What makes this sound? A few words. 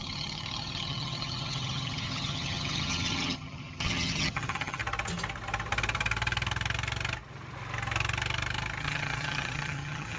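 tractor engine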